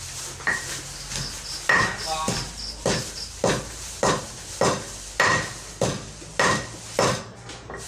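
Wooden pestle pounding papaya salad (som tam) in a large mortar: about ten steady, even strokes, a little under two a second, starting about one and a half seconds in after a couple of lighter taps.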